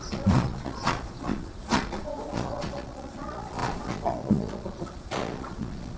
WLD, Maybury State Park chicken coop
MI, USA